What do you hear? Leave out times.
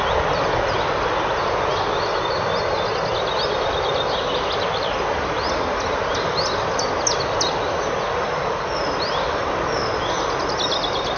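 Outdoor ambience of small songbirds singing in short high chirps and trills over a steady background rush.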